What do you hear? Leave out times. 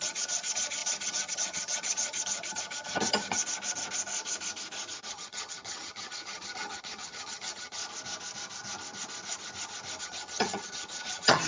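Strip of 240-grit aluminium oxide abrasive paper pulled back and forth around the steel boss and handle of a Record No.52 vice screw: a fast, rhythmic rasping rub, hand polishing bare metal.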